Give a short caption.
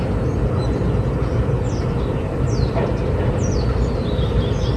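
Wild birds calling.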